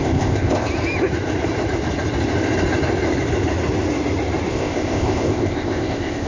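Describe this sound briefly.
A CC206 diesel-electric locomotive running past, its engine drone mixed with wheels clacking over the rail joints.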